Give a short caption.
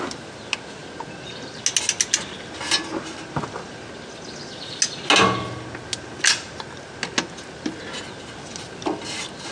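Light metallic clicks and clinks of an 8 mm hex bit socket as the level plug is threaded back into a Subaru front differential by hand.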